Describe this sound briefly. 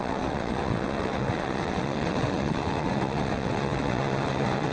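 Wind blowing across the microphone.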